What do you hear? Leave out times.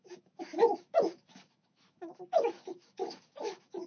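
A person panting hard in short, pitched bursts of breath during rapid push-ups.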